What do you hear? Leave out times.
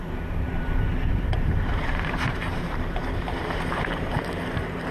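Wind buffeting a GoPro's microphone in a low, steady rumble.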